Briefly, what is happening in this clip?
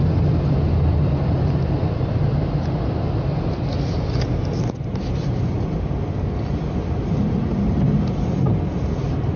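Road traffic noise: vehicles running and passing.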